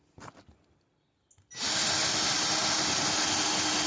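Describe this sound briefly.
Ryobi cordless drill boring through a camper trailer roof in two long runs.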